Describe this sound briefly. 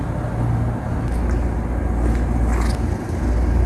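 Persian cat purring close to the microphone: a steady low rumble that swells and eases with each breath in and out.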